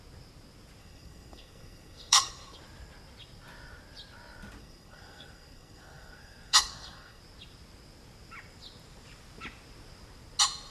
Soundscapes > Nature
burdocia dawn 2
Soundscape of dawn in the countryside. You can hear: turtledoves, pheasants, magpies, hooded crows, sparrows and several other unidentified birds. In the background, there is the chirping of crickets and the sound of cars in the distance or passing on a gravel road near the house. Noteworthy points #4:00 a pheasant flutters away, perhaps frightened by something #5:41 sparrow #9:00 magpie and its calls #19:24 green woodpecker Recording made with a Zoom H1n recorder with windscreen positioned on the windowsill of a first-floor window in a country house, pointing towards the lawn in front of the house. Approximate time: 2:30 a.m.
ambience, birds, dawn, field-recording, freesound20, italy, nature, outdoor, summer